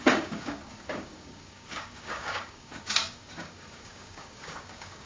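Carded action figures, cardboard backs with plastic blisters, being lifted down from the wooden shelves of a display cabinet: a scatter of short light knocks and clacks with handling rustle, the sharpest a little past the middle.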